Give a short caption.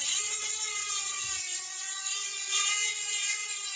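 Dremel rotary tool with an abrasive cutoff wheel running at high speed and cutting the sprue and gate off a cast metal turnout frog: a steady high whine with a grinding hiss, its pitch wavering slightly as the wheel bites into the metal.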